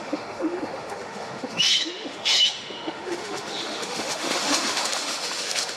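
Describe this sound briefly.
Black-headed gulls calling close by.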